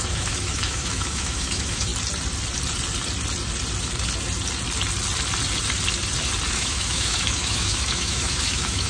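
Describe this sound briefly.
Breaded chicken breast pieces deep-frying in hot oil as more are lowered in.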